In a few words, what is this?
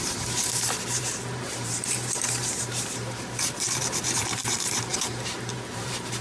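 hand file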